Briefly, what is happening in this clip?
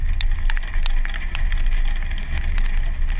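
A Jeep Wrangler's engine running as it drives over a wet, rocky trail.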